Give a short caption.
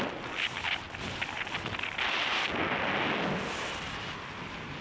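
Wind buffeting the microphone of a camera on a moving bicycle, mixed with road and traffic noise.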